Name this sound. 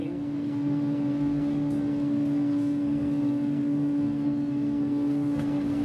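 machine hum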